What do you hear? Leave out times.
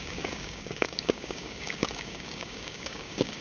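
Steady rain: a constant hiss with many individual drops landing close by as irregular sharp ticks.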